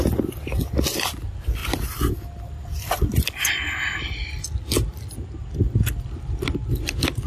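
Macaque biting and chewing the skin and flesh of an unripe green mango: a run of sharp, irregular crunches and clicks.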